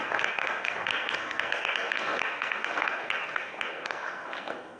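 Audience applauding, with many separate claps, thinning out and dying away towards the end, with one last clap near the end.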